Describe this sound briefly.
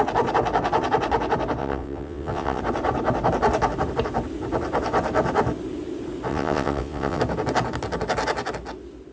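A wire brush scrubbing a freshly fired fine silver piece on a steel bench block, a steady scratchy brushing that strips off the white binder layer.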